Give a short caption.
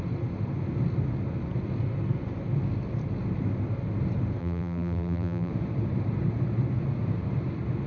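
Steady low rumble of a car's tyres and engine, heard inside the cabin as it drives at an even speed through a long road tunnel.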